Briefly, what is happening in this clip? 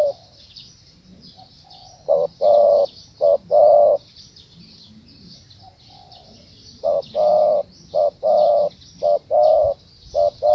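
Spotted doves cooing.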